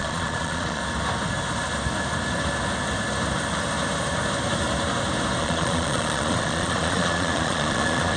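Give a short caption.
Case IH 5140 Axial-Flow combine harvesting rapeseed: its diesel engine and threshing machinery run steadily with a thin, high, steady whine over the engine. The sound gets steadily louder as the combine approaches.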